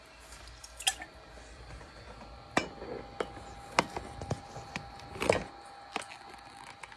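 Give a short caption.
Light knocks and clicks of a phone camera being handled and set down on a wooden windowsill.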